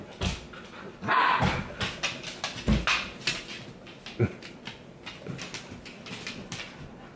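A dog barks once, loudly, about one and a half seconds in. Light, scattered clicking follows, like dog claws on a hardwood floor.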